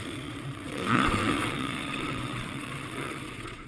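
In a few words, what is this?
motorcycle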